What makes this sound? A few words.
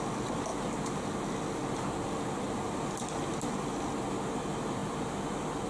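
room noise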